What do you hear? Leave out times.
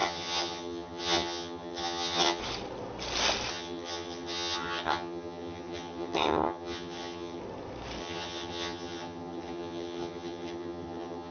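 Curly kale leaves being handled and pressed onto a metal freeze-dryer tray.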